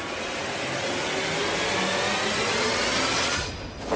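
A loud rushing noise with faint tones slowly rising in pitch, swelling like an engine accelerating, that cuts off suddenly shortly before the end.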